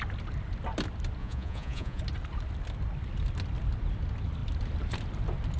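Steady low wind rumble on the microphone and water moving against a wooden fishing boat's hull, with scattered short clicks.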